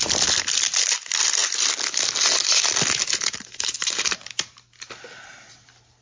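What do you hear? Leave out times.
Wrapper of a baseball-card pack being torn open and crinkled by hand.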